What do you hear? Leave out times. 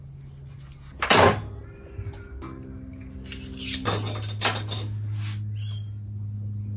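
Metal clanks and knocks of hand tools working at the blade mount of an old lawn edger as its blades are being taken off.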